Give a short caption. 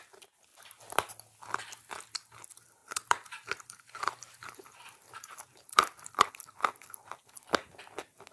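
Close-miked biting and chewing of shortbread cookies dipped in a thick paste, with many short, wet mouth clicks.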